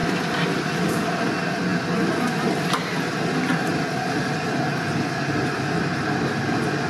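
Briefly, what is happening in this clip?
A few sharp metal clinks from a wire spider strainer knocking against a large metal cooking pot as boiled chicken is scooped out, over a steady background noise.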